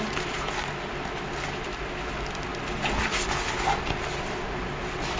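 Soft rustling and scraping of a fabric triangle cycling frame bag being handled, with a few brief scuffs.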